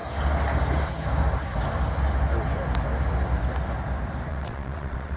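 Low, steady diesel rumble of an approaching Kansas City Southern locomotive.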